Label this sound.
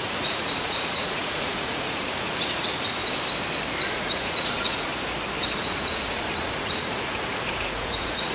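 chirping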